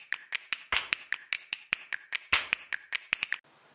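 A quick, even series of sharp clicks or taps, about five a second, with two louder hits among them; it stops suddenly about three and a half seconds in.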